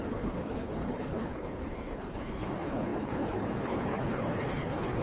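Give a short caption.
Steady rush of ocean surf and wind.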